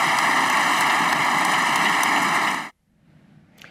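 Applause from a large audience, a dense steady clapping that cuts off abruptly about three seconds in, followed by faint room tone.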